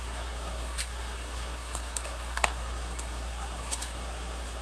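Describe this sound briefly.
Scattered light clicks and taps of a plastic spoon and fork against a takeout food box.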